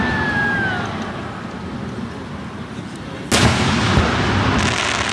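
Aerial firework shells at a fireworks display: the rumble of one burst dies away, then a single loud boom about three and a half seconds in, echoing and rumbling, followed by a brief run of faint crackles.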